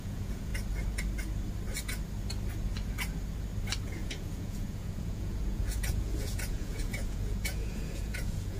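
Hair-cutting scissors snipping through a thick ponytail held in the hand: faint, irregular crisp snips and clicks. A low steady hum runs underneath.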